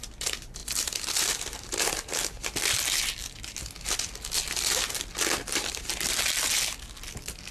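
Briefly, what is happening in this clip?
Foil wrappers of Donruss Optic baseball card packs crinkling and tearing as the packs are ripped open and handled, in irregular bursts with short quieter gaps.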